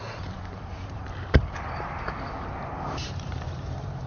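A single sharp knock about one and a half seconds in, over a faint steady low hum.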